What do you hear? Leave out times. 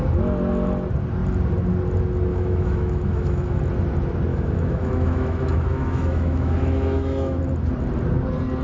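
Mercedes C63 AMG's 6.2-litre V8 pulling hard on track, heard from inside the cabin. Its pitch climbs and drops again and again as it revs up through the gears and eases off, over steady tyre and wind noise.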